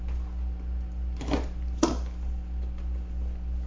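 A small cardboard trading-card box handled and opened by hand: short knocks and scrapes of cardboard, two clearest about a second and a half and two seconds in, over a steady electrical hum.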